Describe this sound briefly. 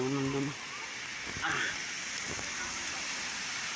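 Steady rush of a waterfall's falling water.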